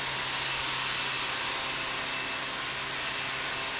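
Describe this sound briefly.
Steady, fairly quiet hum and hiss of room tone, with two faint, brief knocks.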